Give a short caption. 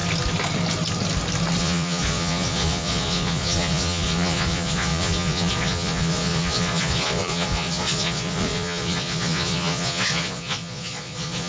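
Egg frying in hot oil in a nonstick pan: a steady sizzle with scattered crackles and pops, starting abruptly as the egg goes into the pan.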